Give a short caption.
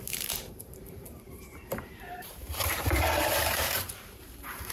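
A pomegranate being pulled apart by hand, its rind tearing and the seeds crackling in short crisp bursts. Later come two longer, louder scrapes, which fit a metal baking tray being dragged out across the floor of a brick wood-fired oven.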